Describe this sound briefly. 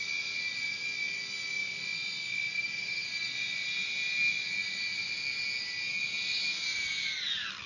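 Air Hogs toy coaxial RC helicopter flying, its small electric motors and rotors making a steady high-pitched whine.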